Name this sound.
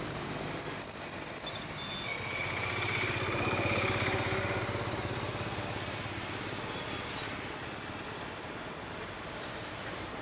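traffic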